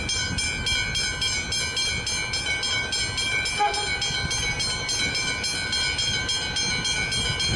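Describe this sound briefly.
Westinghouse Hybrid level-crossing bells ringing continuously in rapid, even strokes.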